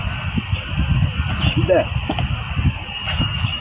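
A man speaking single words now and then, saying "there" about one and a half seconds in, over a low, uneven rumble.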